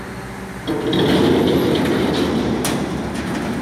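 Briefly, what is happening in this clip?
A crane's engine running steadily as a large steel silo is tipped over.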